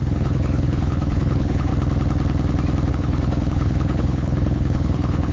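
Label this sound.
motorcycle engine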